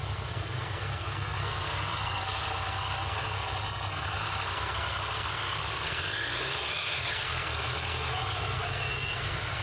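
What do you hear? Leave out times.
Many motorcycle engines idling together in a steady low rumble that slowly grows louder.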